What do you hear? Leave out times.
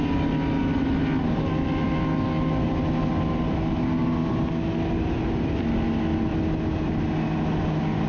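Car engine droning steadily.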